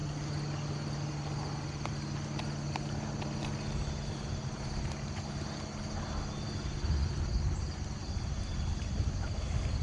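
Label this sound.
engine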